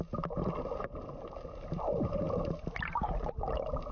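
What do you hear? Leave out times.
Muffled rushing and sloshing of water around an underwater camera carried by a swimming diver, with irregular knocks against the housing.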